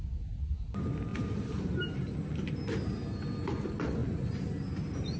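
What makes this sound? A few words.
baggage carousel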